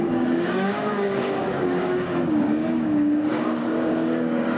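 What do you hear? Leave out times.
Off-road racing truck engines revving hard on a dirt track. The pitch climbs and falls again and again as the trucks accelerate and slide through the turns.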